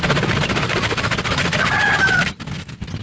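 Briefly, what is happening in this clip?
Hand pruning saw rasping through the woody roots of a waru (sea hibiscus) tree.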